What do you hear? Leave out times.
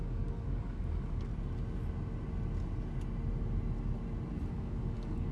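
Volkswagen Transporter T4 camper van driving slowly, heard from inside the cab: a steady low engine and road rumble with a constant drone, and a few faint ticks or rattles.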